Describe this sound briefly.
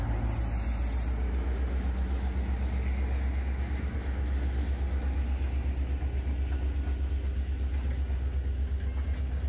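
Great Lakes Central Railroad diesel freight train.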